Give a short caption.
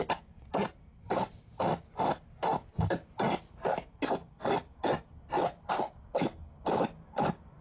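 Portable FM radio tuned to 95.9 FM, its speaker playing a strange repeating pulse from the station instead of normal programming.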